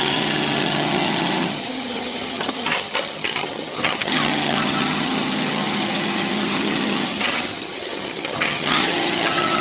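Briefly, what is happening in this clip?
Packaging line machinery running.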